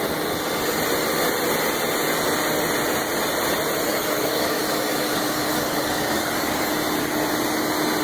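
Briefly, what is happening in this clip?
A 500 hp DC motor running steadily under load test, drawing about 660 amps of armature current: an even, unbroken rushing noise with a faint steady low tone.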